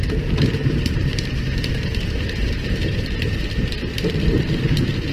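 Steady rain-like pattering of water splashing on the sea surface beside a pole-and-line tuna boat, over a low rumble, with scattered sharp clicks.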